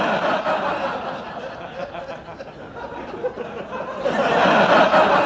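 Audience in a lecture hall laughing together. The laughter is loud at first, eases off, then swells again about four seconds in.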